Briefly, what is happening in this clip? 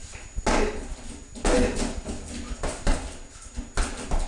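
Punches landing on a hanging heavy punching bag.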